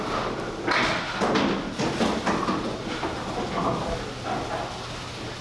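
A candlepin bowling ball thrown down the lane at a spare and knocking into the pins, with a burst of clattering impacts about half a second in and a steady noise of the bowling hall under it.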